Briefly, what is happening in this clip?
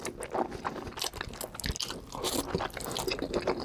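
Close-miked eating: a crunchy bite into crispy fried food and chewing.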